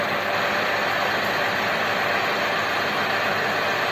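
Metal lathe running at high speed with a steady mechanical whirr while its tool cuts a ring gasket from sheet material clamped in the chuck.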